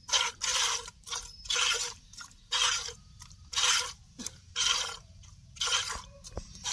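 Milk squirting from a cow's teats into a plastic bucket during hand milking: a steady rhythm of hissing squirts, a little more than one a second.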